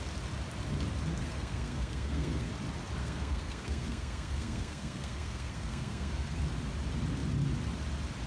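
Steady rain falling on a leafy tree and pavement, with a low rumble of thunder underneath that swells briefly about seven seconds in.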